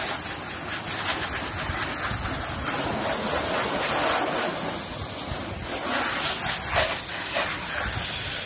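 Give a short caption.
Water jet from a hose spray nozzle hitting a car's bodywork and the concrete beneath it.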